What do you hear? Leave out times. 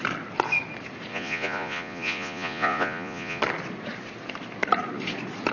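A long pickleball rally: paddles striking the hard plastic ball in a quick, irregular run of pops, with players' footwork on the court between hits.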